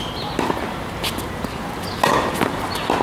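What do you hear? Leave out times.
Tennis balls struck by a racket and bouncing on a hard court.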